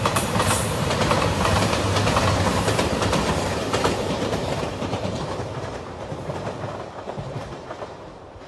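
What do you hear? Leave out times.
JR Shikoku 2700 series diesel train passing close by.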